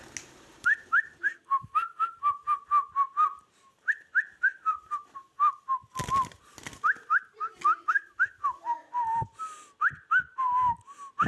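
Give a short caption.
Indian ringneck parakeet giving a long series of whistled notes that slide up and down in pitch.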